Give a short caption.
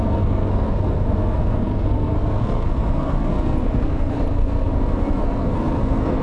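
Motorcycle engine running at road speed, heard from a helmet-mounted microphone under heavy, steady wind rumble.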